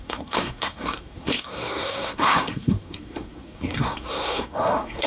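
Close-miked mouth sounds of people chewing rice and pork curry, with many short sharp clicks at irregular intervals.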